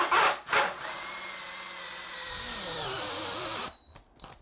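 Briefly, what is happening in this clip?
Cordless drill with a 2-inch hole saw cutting through a router base plate: a few short bursts.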